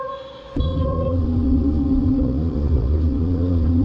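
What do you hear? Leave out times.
Holz-Her Pro-Master 7125 five-axis CNC machining centre running: a steady whine of several pitches.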